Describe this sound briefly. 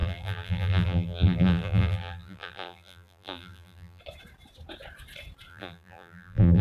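Small plastic brush scrubbing and scraping over a cast-metal gear wheel.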